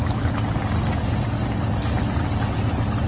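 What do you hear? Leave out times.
Coconut-milk fish broth boiling hard in a wok, a steady bubbling over a low steady hum, with a few faint taps of a wooden spatula in the pan.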